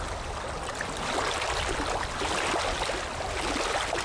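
River water lapping and gurgling, with small irregular splashes of oars dipping as a small wooden rowboat is rowed.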